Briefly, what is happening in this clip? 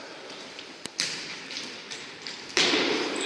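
Futsal ball being kicked and bouncing on a sports-hall floor: a few sharp thuds ringing in the hall.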